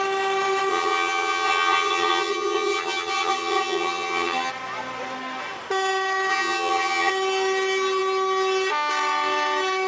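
Truck air horns blown in long, steady held blasts, with short breaks about three and about five and a half seconds in. Near the end a different horn chord sounds for about a second before the first note returns.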